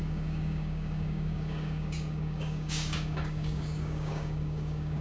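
Cabin sound inside an ENC EZ Rider II transit bus: a steady hum from the bus's machinery over a low rumble, with a brief hiss about three seconds in.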